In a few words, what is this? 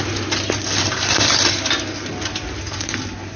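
cat eating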